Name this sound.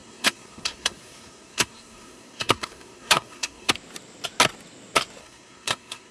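knocks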